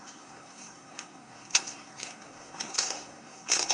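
Rottweiler gnawing and crunching on a raw, frozen whole turkey: irregular sharp crunches and clicks of teeth on frozen meat and bone, with the loudest cluster near the end.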